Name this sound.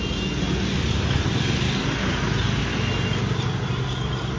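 vehicle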